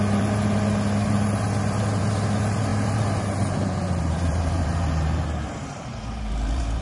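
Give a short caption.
A CAT D6R XL crawler bulldozer's diesel engine running steadily under load.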